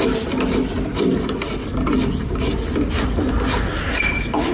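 Screwdriver turning and tightening a screw on a tractor lamp's metal mounting bracket: quiet rasping, scraping strokes of metal on metal, repeated about a second apart.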